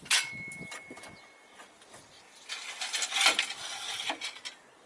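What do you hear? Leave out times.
Steel tube being handled against metal.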